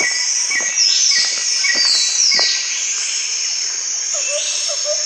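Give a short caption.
A steady, high-pitched chorus of insects.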